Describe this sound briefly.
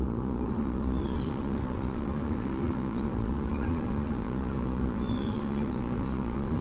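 A flock of Canada geese flying overhead, honking now and then over a steady background hum.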